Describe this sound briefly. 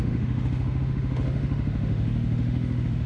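Honda CRF250L's single-cylinder four-stroke engine running on the move, its pitch rising and falling with the throttle, with occasional knocks from the bike over rough ground.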